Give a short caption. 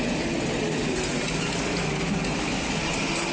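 Railway goods-yard ambience: a steady low rumble with scattered light metallic clinks and knocks.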